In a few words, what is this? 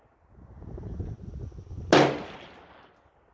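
rifle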